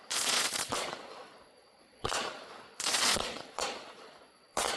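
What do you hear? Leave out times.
A 200-gram consumer fireworks cake (11 shots) firing its last shots.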